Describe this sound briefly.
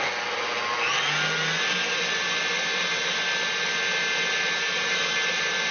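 KitchenAid Heavy Duty stand mixer with a wire whisk whipping egg whites: a few clicks and knocks.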